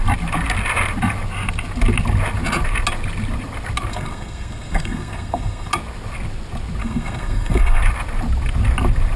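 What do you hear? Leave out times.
Water swishing and gurgling against the hull and outrigger float of a Hobie sail kayak under way.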